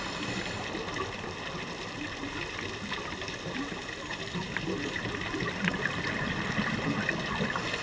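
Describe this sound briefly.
Underwater ambience recorded below the surface: a steady muffled hiss of moving water with a few faint clicks and gentle swells in level.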